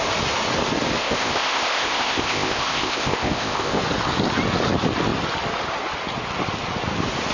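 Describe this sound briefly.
Small waves breaking and washing up the shore in steady surf, with wind buffeting the microphone in low gusts.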